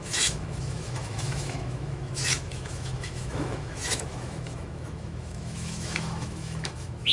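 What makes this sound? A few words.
scraping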